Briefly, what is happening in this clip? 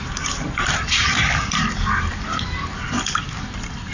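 Wooden spoon stirring and turning soft red pepper pieces in a stainless steel pot: wet squelching with irregular clicks and knocks of the spoon against the pot.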